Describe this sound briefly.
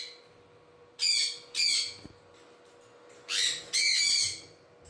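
White cockatoo screeching over and over.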